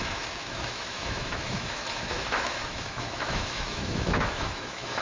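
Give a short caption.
Stick-welding arc on a steel pipe sleeve over a PTO shaft.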